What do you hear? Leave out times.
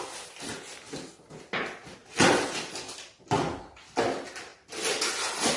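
Wrapping paper rustling and tearing as a present is unwrapped by hand: a run of short crackles and rips.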